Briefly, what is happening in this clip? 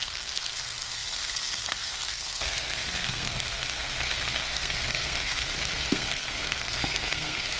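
Meat sticks frying in a pan.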